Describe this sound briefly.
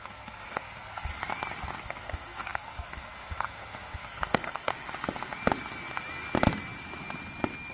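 Fireworks display: a dense, continuous crackling of crackle-effect stars.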